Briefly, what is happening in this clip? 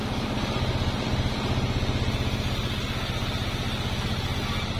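Band-saw mill running steadily, its blade cutting durian-wood planks over a constant low machine hum.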